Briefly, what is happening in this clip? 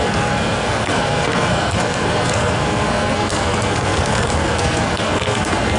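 Computer keyboard being typed on.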